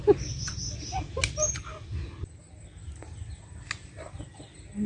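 Outdoor rural ambience: two short, high bird chirps in the first two seconds, then a steady thin high insect tone from about halfway through, with a few sharp clicks.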